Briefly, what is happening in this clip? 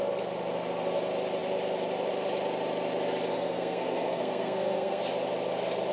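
Forklift running steadily.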